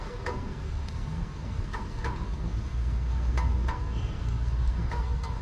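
Light rain pattering and hissing, with a pair of sharp taps about every one and a half seconds over a low rumble.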